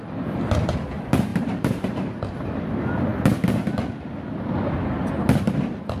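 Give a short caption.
Fireworks display.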